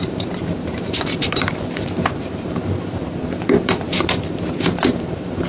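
Small metal parts of a Hatfield SS12 single-shot shotgun action clicking and clinking against each other and the receiver as they are handled and fitted. A few light clicks come about a second in, then a run of sharper clicks from about four seconds on.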